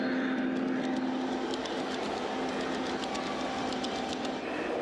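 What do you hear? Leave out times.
Large-scale model train passing close by: a steady hum.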